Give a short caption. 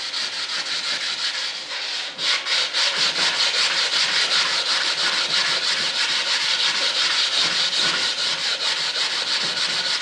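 Sandpaper rubbed by hand over a filled RC jet intake-duct plug in rapid, steady back-and-forth strokes.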